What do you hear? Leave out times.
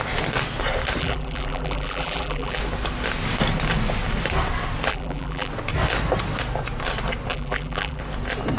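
Close-up eating sounds of chocolate-coated ice cream bars being bitten and chewed: the chocolate shell cracks into many quick, crisp crackles and crunches, with wet mouth sounds.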